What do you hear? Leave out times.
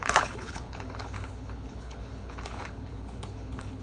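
Paper handling: the pages of a spiral-bound photo calendar being turned by hand, giving scattered light rustles and taps.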